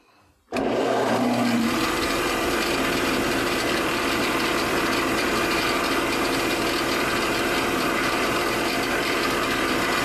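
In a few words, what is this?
metal lathe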